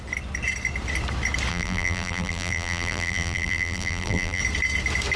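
A steady low engine hum with a rapid, high metallic jingling over it, and a single knock partway through; the hum stops near the end.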